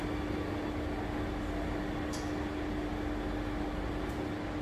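Steady interior noise of an SMRT C830C metro train: an even rumble with a constant hum, and a light click a little after two seconds in.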